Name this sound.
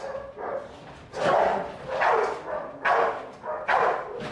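dog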